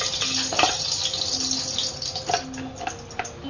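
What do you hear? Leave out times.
Ghee sizzling and crackling as it melts in hot oil in an aluminium pressure cooker.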